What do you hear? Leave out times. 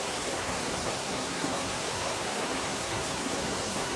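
Steady rushing noise of muddy flash-flood water cascading down a rock face, with a couple of brief knocks.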